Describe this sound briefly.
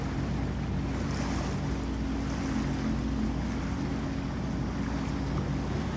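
Jet ski engine running steadily at cruising speed, with the hiss of its spray and wake and wind on the microphone.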